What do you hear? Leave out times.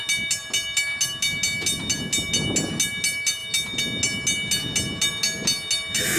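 Henschel steam tank engine working slowly at a grade crossing.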